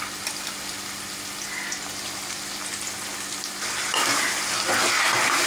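Chicken pieces sizzling in hot oil with shallots in a metal kadai. About four seconds in, a ladle starts stirring, scraping against the pan, and the frying grows louder.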